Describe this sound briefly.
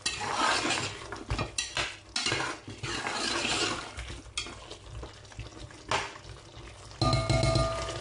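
Spatula stirring and scraping beef and spices frying in oil in a steel pot, with a sizzle under the irregular scrapes: the masala being fried (bhuna) with the meat.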